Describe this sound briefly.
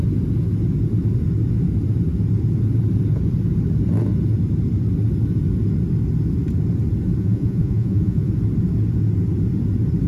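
Steady low rumble of airliner cabin noise in flight, engines and airflow heard from inside the cabin by the window.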